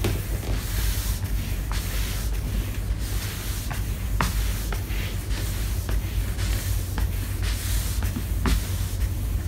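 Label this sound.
floor mop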